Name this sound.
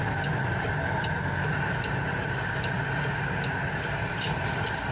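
turn signal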